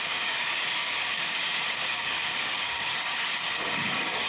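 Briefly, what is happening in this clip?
Plasma 65 plasma cutter cutting through a thick steel cutting-edge blade: the arc and air jet make a steady, unbroken hiss.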